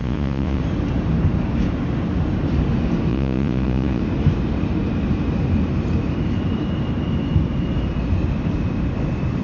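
Inside an Alstom-built R160A subway car: the steady rumble of the train's wheels and running gear as it runs along a station platform, with a faint high whine coming in about three seconds in.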